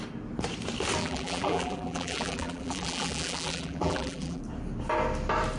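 Clear plastic packing bag crinkling and rustling as an induction cooktop is pulled out of it, with a few light knocks from handling the packing.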